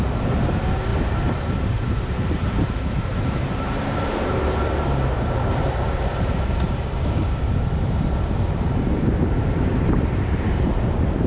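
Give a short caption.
Car driving, with steady road and engine noise. It eases off a little.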